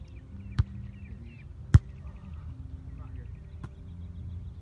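Volleyball being struck with hands and forearms during a rally: a softer hit about a second in, a sharp loud smack about two seconds in, and a faint tap near the end.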